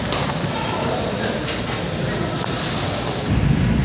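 Steady background noise of an indoor shopping mall, with two short sharp clicks: one just after the start and one a little past the middle.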